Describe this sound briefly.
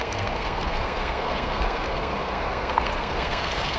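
Road and wind noise of a moving vehicle: a steady low rumble with a hiss of tyres on the road and wind buffeting the microphone.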